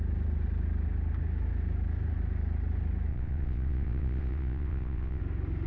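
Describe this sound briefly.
Auto-rickshaw engine running loud and steady, heard from inside the cab while it drives.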